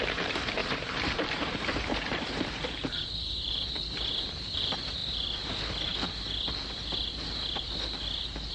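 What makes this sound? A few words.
horse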